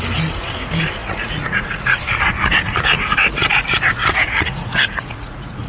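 A dog panting hard close by, a quick run of breaths from about two seconds in to about five seconds in.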